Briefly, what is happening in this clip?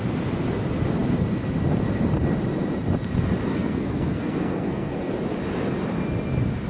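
Storm wind buffeting the microphone, mixed with the turbofan engine noise of an Embraer regional jet climbing away overhead.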